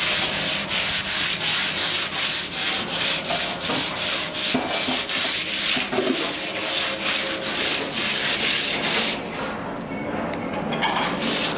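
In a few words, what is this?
wall rubbing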